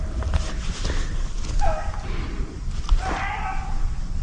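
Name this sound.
dog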